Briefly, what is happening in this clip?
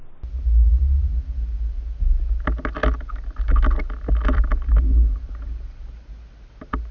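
Muffled underwater rumble picked up through an action camera's waterproof housing.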